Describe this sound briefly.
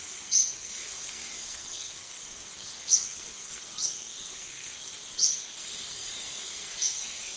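Insects droning steadily at a high pitch.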